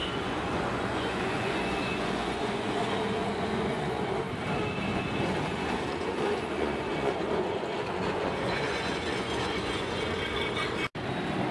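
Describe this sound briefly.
Kolkata trams running along street-embedded rails, their steel wheels rumbling and clattering on the track, over steady city street traffic.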